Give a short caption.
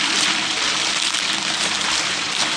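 Chicken deep-frying in hot oil in a large cauldron: a steady sizzle full of small crackles and pops, with a faint low hum underneath.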